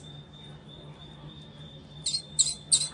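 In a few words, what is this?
fledgling bird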